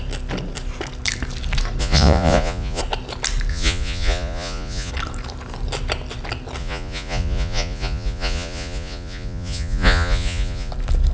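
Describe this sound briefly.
A man chewing and biting into pizza close to the microphone: wet smacking mouth sounds throughout.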